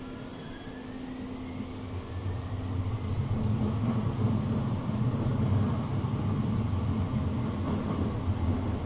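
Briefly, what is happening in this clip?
Siemens S200 light rail vehicle running, heard from inside the car: a steady hum with faint whining tones from its IGBT-VVVF traction drive that rise and fall in pitch as it speeds up and slows.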